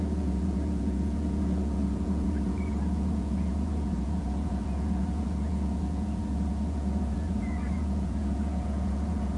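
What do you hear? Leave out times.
A steady low hum made of several constant tones, with faint, scattered short calls from a flock of birds feeding on the water.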